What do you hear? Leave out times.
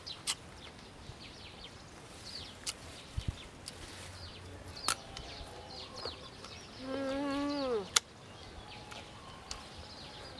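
Crisp bites and chewing of unripe green mango, with short clicks as the wedge is dipped and scraped in the sauce bowl.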